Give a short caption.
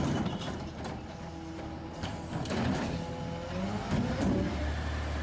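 Compressed-natural-gas engine of an Autocar ACX front-loader garbage truck running as the truck pulls up and stops, with several sharp air-brake hisses along the way.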